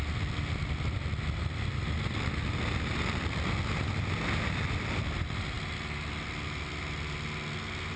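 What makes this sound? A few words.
airplane engine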